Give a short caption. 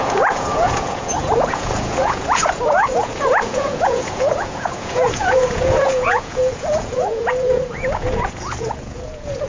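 A covey of Gambel's quail feeding on the ground, giving many short, soft chirps and squeaky contact calls.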